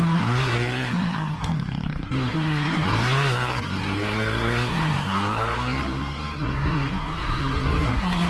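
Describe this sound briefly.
Honda CRF110 pit bike's small single-cylinder four-stroke engine being ridden hard, its note climbing and falling again and again as the throttle is opened and shut through jumps and corners.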